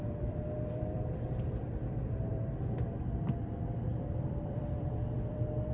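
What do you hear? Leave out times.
Steady running noise inside the passenger cabin of a moving Shinkansen: a low rumble with a faint hum that drifts a little in pitch, and a few light ticks.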